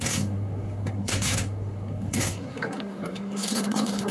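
Raw potato slices being laid by hand onto a foil-lined baking tray: irregular light taps and crinkles of the aluminium foil, a few strokes at a time, thickest near the end.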